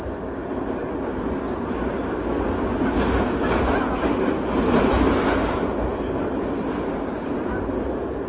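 New York City subway express train running at speed through the tunnel, with steady wheel-and-track noise that swells louder around the middle and eases off again.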